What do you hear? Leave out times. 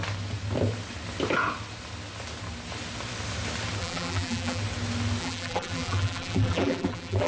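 Bean sprouts stir-frying in a pan: a continuous sizzle, broken by frequent scrapes and knocks of a spatula against the pan.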